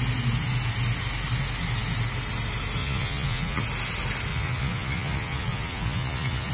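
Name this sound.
crane engine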